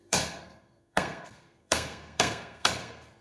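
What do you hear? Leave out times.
A large kitchen knife chopping through a carp onto a thick wooden chopping block: five sharp strikes.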